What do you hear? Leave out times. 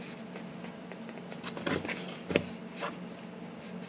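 A cat clawing and tearing at newspaper and scratching the cardboard box it sits in: irregular paper rustles and crackles, with a few louder snaps.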